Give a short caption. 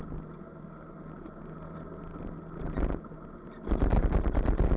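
Motor scooter engine running steadily at cruising speed, heard on board with a constant drone and road noise.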